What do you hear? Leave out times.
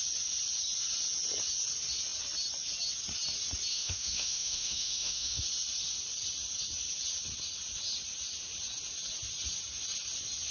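Steady high-pitched insect chorus.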